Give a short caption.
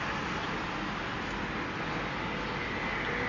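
Steady background noise: an even low rumble and hiss with no distinct events.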